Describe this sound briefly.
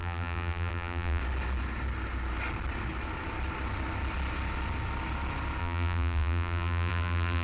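A racing kart's engine running hard at close range, its whine climbing slowly in pitch along the straights, over a heavy low rumble.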